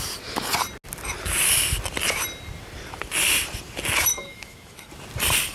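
Round metal dough cutter pressed into soft risen dough in a metal pan and lifted out again, several times over. Each cut gives a pair of short, soft hissing puffs.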